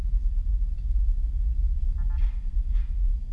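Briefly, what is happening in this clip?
Low, steady rumble of a car driving, picked up by a dashboard camera inside the cabin.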